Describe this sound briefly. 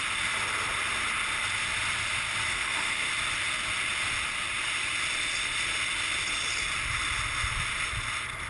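Rush of wind on the microphone with the hiss of skis carving over groomed snow during a fast downhill run.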